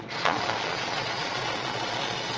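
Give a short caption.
Vend motors of an AP Studio 2 snack vending machine running, their spiral coils turning as the board tries to home them after the door interlock switch is pressed: part of a fault where random motors spin whenever the door is closed, which the technician takes for a homing issue.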